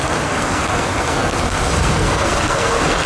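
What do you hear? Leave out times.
Steady hiss of outdoor street ambience picked up by a handheld camcorder's microphone.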